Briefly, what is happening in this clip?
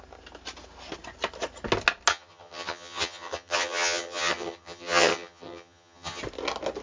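Cardboard box and clear plastic packaging being opened and pulled apart by hand.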